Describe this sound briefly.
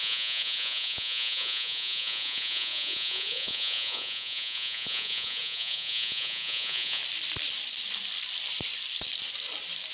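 Chopped onion sizzling in hot oil in a metal kadai, with a metal spatula stirring and clicking against the pan a dozen or so times. The sizzle is loudest right after the onion goes in and eases off slowly.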